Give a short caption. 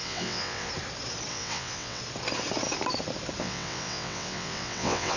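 Crickets chirping steadily in a high, fluttering trill, broken by several short bursts of rustling and clicking.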